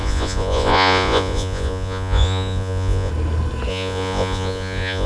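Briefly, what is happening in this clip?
Scattered clicks and a brief rustle of handling over a low steady rumble.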